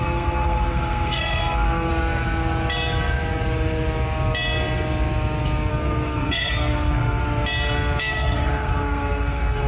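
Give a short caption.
Several vintage fire-truck sirens wailing together in long, slowly falling tones as they wind down.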